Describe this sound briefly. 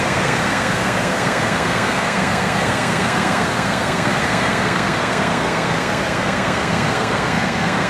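Several fire engines pumping water at a drafting display: their engines drone steadily under load beneath the constant rush of water jets from the deck guns.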